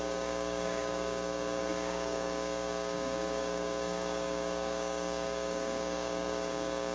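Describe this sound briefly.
Steady electrical mains hum and buzz, a stack of many unchanging tones.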